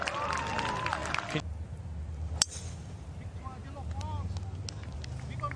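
A golf iron striking the ball on a fairway approach shot: one crisp, sharp click about two and a half seconds in, after a short spell of crowd voices.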